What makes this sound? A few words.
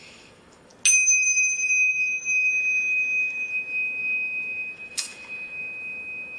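tingsha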